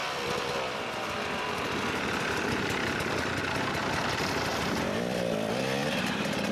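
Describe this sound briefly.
Enduro dirt bike engines revving hard in repeated rising and falling bursts, several bikes at once, as riders pick their way over large rocks.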